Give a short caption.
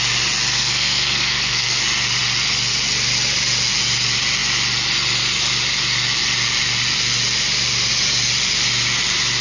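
Pressure washer running continuously: a steady motor drone with the hiss of the high-pressure water jet striking a brick wall.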